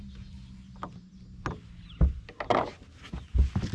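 Handling knocks and thumps on a bass boat's deck: a run of irregular clicks and knocks with two heavy low thumps, over a steady low hum.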